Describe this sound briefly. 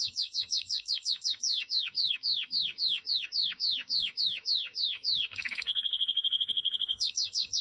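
Canary singing loudly in a string of rolls and trills.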